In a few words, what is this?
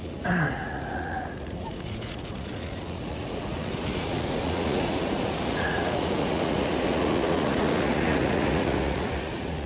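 ocean waves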